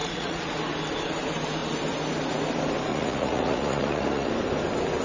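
Passing road-race traffic: a steady rush of racing bicycles and escort motorcycles going by on the road, growing fuller through the second half.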